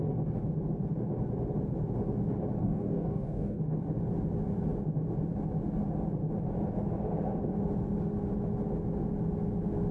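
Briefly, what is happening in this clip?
JR 313-series electric train (motor car MoHa 313-9, Toshiba IGBT-VVVF drive) running at steady speed, heard from inside the car: a loud, even rumble of wheels and running gear.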